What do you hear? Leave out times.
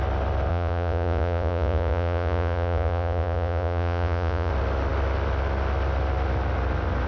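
Ultralight aircraft engine droning steadily in cruise flight, its pitch shifting slightly as the throttle changes, over a heavy low rumble.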